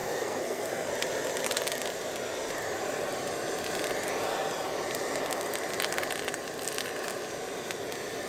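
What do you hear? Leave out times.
Strong gas flame running steadily under spicy chicken feet cooking over direct fire, with sizzling and crackling pops from the food.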